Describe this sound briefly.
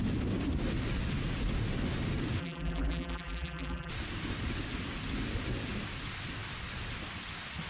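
Steady rain.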